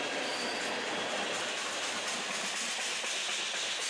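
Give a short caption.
Freight train tank cars rolling past close by: steady wheel-on-rail noise that swells and fades, with rhythmic clickety-clack of wheels over rail joints in places and a few brief high wheel squeals.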